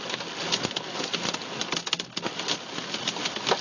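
Hail pelting a moving car's windshield and roof, a dense, irregular patter of clicks with one louder hit near the end. The hail is soft, turning to mush as it strikes the glass.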